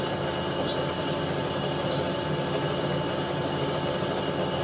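Japanese spitz puppy chewing on a crisp piece of green vegetable: three short, sharp, high crunches about a second apart, with a fainter one near the end, over a steady background hum.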